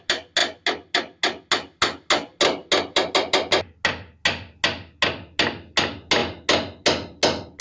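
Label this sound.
hammer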